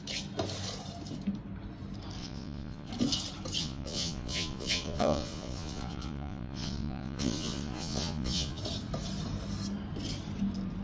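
Coarse pickle masala being scooped from a bowl and piled into a plastic tub: light scraping, rustling and clinks of the containers, with one sharp knock about four and a half seconds in.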